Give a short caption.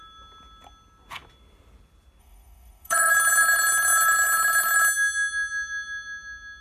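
Western Electric 2500DM Touch-Tone desk telephone's mechanical bell ringer ringing, rung from a line emulator. It rings in the standard US cadence.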